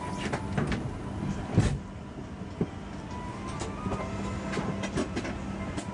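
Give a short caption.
Airliner cabin ambience: a steady hum of the cabin air systems.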